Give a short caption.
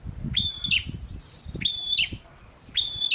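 Male ashy tailorbird, the bird-keepers' 'prenjak', singing.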